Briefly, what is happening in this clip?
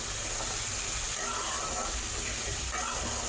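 Diced potato and carrot sizzling in hot oil in a kadai while a metal spatula stirs and tosses them, scraping the pan at irregular intervals.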